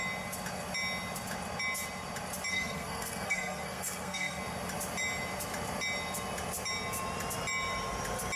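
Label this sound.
freight train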